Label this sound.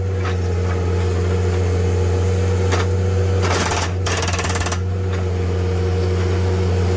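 hydraulic breaker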